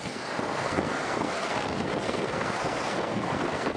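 Amtrak passenger coaches rushing past at track speed: a steady rush of wheel and air noise, with the wind of the train's wake buffeting the microphone after the last car has gone.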